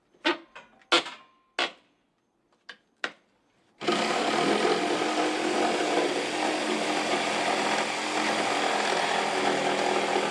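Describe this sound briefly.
Scattered sharp knocks and taps.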